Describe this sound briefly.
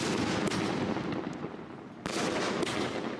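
Banana Surprise firework cake firing a long string of shots.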